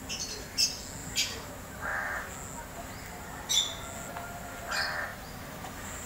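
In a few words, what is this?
kitten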